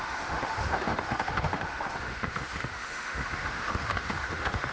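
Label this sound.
car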